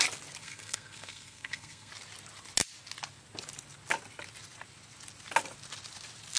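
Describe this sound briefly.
Dry leaves and twigs rustling and crackling as they are gathered up by hand from a forest-floor fire pit.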